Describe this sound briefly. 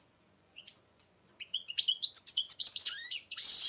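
A small songbird singing.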